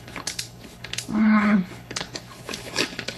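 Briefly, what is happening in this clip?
Crunching of a small crisp lemon mini cookie being chewed close to the microphone: a rapid, irregular scatter of sharp cracks.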